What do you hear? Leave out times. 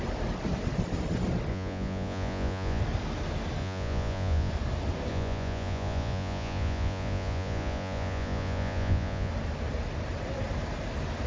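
Scania R tractor unit's diesel engine idling steadily: a low even rumble under a constant hiss.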